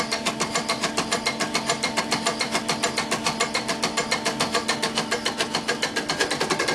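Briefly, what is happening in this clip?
Delphi DP200 rotary diesel injection pump running on a Hartridge 700 test bench.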